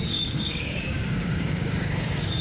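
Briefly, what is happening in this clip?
Street traffic.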